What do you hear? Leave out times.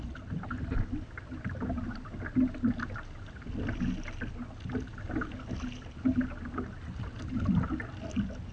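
Double-bladed Nokomis kayak paddle dipping into the water.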